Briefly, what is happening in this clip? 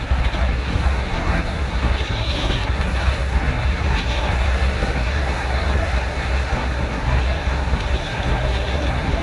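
Harley-Davidson LiveWire electric motorcycle pulling away: a faint whine from the electric drive rises steadily in pitch.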